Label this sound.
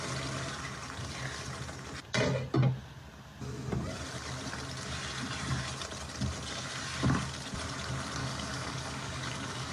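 cooking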